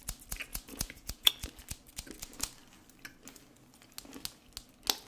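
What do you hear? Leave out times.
Close-miked ASMR hand and object sounds right at the microphone.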